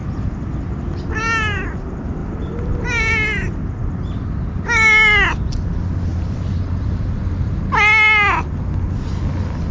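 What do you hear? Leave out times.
Stray brown tabby cat meowing repeatedly, about seven meows spread out.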